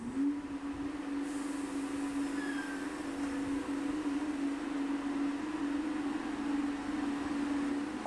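Class 313 electric multiple unit pulling away slowly from the platform: a steady electrical hum rises in pitch briefly at the start and then holds one note, over the rumble of the train, with a couple of clicks near the end as it runs over the crossover.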